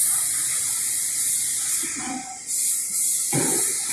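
VMC850 vertical machining center milling a metal plate with an end mill: a steady high hiss of cutting, with a louder, rough burst of cutting noise twice near the end.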